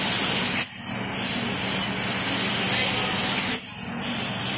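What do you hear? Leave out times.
Fiber laser cutting machine cutting steel sheet.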